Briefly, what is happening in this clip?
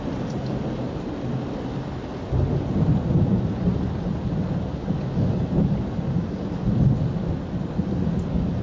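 Rain falling while a freight train of autorack cars rolls by with a steady low rumble.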